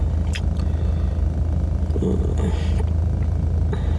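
Car engine idling while parked, heard from inside the cabin as a steady low hum. There are two small clicks, one about half a second in and one near the end.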